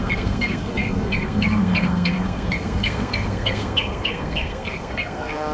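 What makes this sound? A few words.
bird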